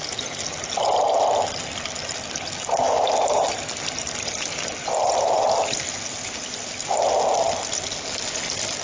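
Relaxation soundscape of cave water: faint dripping and trickling throughout, with a soft hush of breathing-like noise that swells and fades five times, about every two seconds.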